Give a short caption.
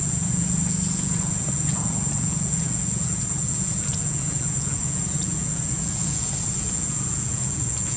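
Insects droning steadily at a high pitch, over a low steady hum like a distant engine.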